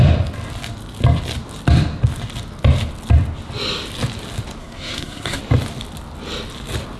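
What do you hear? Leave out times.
Bread dough kneaded by hand on a marble board, with soft pressing and rubbing broken by dull slaps as the dough is thrown down onto the marble.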